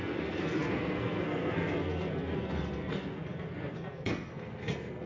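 Upholstered chair being dragged across a hard floor: a continuous scraping rumble, with a few sharp knocks near the end.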